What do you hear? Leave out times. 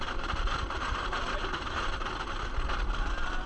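White Lightning wooden roller coaster train rolling on its track.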